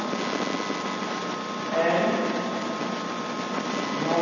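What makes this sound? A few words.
voice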